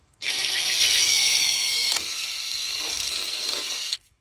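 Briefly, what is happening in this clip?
Handling clicks and knocks of a copper gutter end cap being fitted.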